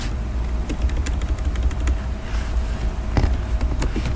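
Computer keyboard being typed on, a run of irregular key clicks as a short name is entered, over a faint steady hum.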